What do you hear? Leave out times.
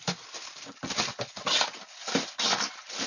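Dense scraping, knocking and crunching of old mortar and stone rubble being raked out and cleared.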